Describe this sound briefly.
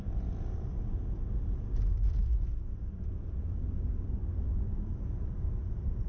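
Steady low rumble of road and engine noise inside a moving Mercedes-Benz car's cabin.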